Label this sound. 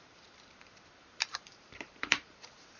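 scissors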